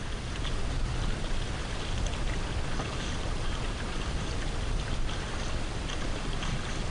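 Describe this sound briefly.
Outrigger canoe being paddled: irregular splashes of paddle blades entering the water and water rushing along the hull, over a steady low rumble.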